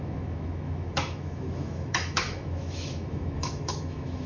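About five short, sharp clicks or taps at uneven intervals, over a steady low hum.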